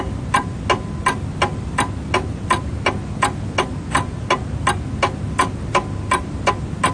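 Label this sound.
clock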